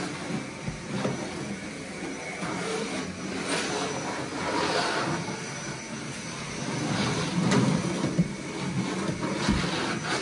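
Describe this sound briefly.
Vacuum cleaner running steadily with a high motor whine, its rushing noise swelling and easing as the nozzle is pushed back and forth over the floor.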